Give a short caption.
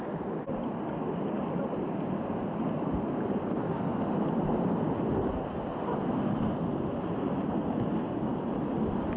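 Whitewater rapids rushing and churning around a kayak, heard close up as a steady, loud wash of water.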